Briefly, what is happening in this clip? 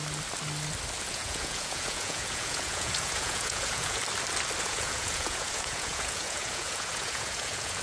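Heavy rain falling steadily: an even hiss of drops striking the ground and roofs, with scattered sharp ticks of single drops.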